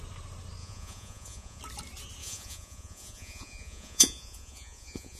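Spice powder and a cupful of ingredients being dropped into a steel pot of tamarind water, over a low steady hum. A single sharp click about four seconds in is the loudest sound, with a smaller one near the end.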